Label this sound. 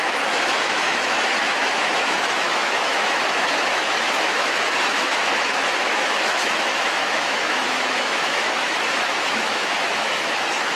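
rushing noise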